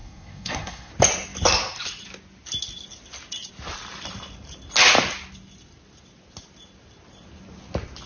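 A cat scuffling under a felt play mat on a wooden floor: scattered rustles and soft knocks, with the loudest knock about four and a half seconds in.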